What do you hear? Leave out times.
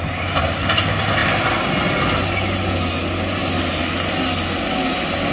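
Heavy diesel engines of earth-moving machinery running, their pitch rising and falling as they rev.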